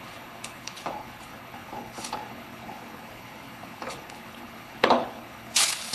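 Glass canning jars and a metal jar lifter knocking and clicking as jelly jars are lowered into a water-bath canner, with two loud clunks about four and a half and five and a half seconds in, over a low steady hiss.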